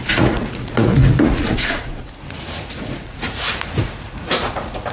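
Helinox Cot One Convertible being handled as it is flipped over and set down: a few sharp knocks and clatter from its frame and leg bars in the first second and a half, then light fabric rustling and a few scattered clicks.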